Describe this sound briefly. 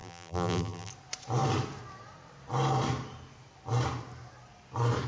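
Male lion roaring.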